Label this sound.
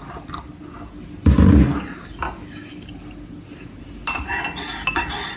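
spoon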